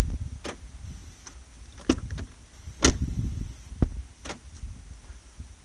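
Half a dozen sharp clicks and knocks, spaced irregularly, over a low rumble on the microphone.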